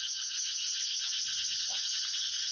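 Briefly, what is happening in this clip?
A dense, steady, high-pitched chorus of calling animals, pulsing rapidly, typical of tropical insects or frogs, with faint low rustles and knocks now and then.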